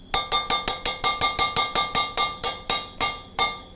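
A metal bell or chime struck over and over, each stroke ringing on. About five strokes a second at first, slowing steadily, with one last strike near the end.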